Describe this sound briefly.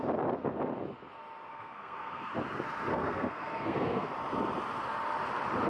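Boeing 767-300 airliner on final approach.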